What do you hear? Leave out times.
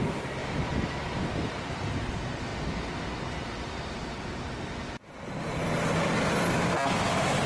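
Scania trucks driving on the road: the diesel engine running with tyre and traffic noise.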